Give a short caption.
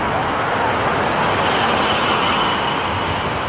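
Steady noise of road traffic on the Brooklyn Bridge.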